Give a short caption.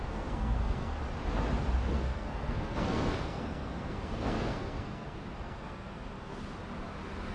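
Road traffic: cars passing on the street over a steady low rumble.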